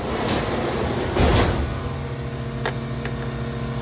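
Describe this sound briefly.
Hands working around a car's stripped front end.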